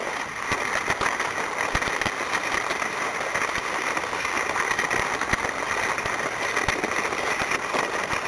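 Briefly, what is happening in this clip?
Skis sliding over packed, groomed snow while being towed uphill on a drag lift: a steady, dense scraping hiss full of fine crackle.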